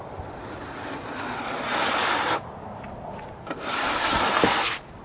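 Scraping and rubbing across the freshly sawn flat top of a figured maple log as sawdust is cleared off it, with two longer strokes, one about one and a half seconds in and one near the end, and a few light knocks.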